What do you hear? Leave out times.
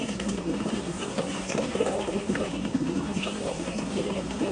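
Exhaled breath blown through a drinking straw into water in a glass flask, bubbling continuously; the breath's carbon dioxide is being bubbled into the water.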